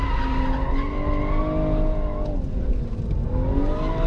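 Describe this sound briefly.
BMW M135i's turbocharged straight-six heard from inside the cabin, its revs swelling up and falling back several times as the car drifts, with the Michelin Pilot Sport Cup 2 tyres squealing and skidding.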